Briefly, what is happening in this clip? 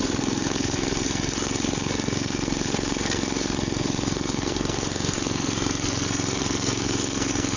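Honda G35 single-cylinder four-stroke engine on a Honda F400 tiller, running steadily after being repaired with a donor engine block.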